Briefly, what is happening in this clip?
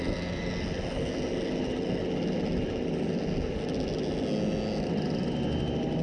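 Several Simson 50 cc single-cylinder two-stroke moped engines running together under way.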